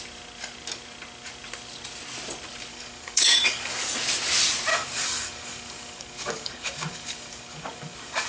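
Hand work on a small motorcycle's rear axle and chain adjuster: a sharp metallic clack about three and a half seconds in, then a couple of seconds of rustling and scraping, followed by a few small clicks and another brief scrape near the end. A faint steady hum sits underneath.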